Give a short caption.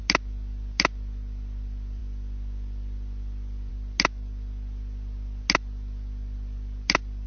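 Computer mouse button clicking: nine sharp clicks spread out, some in quick pairs, over a steady low electrical hum.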